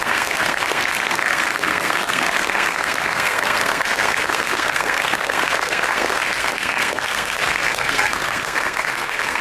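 Audience applauding: a steady, dense clatter of many hands clapping that eases off slightly near the end.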